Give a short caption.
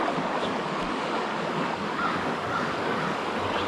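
Steady rush of a flowing trout stream.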